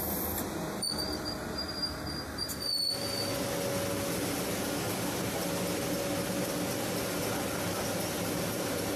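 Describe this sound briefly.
Vintage red electric suburban train at the platform.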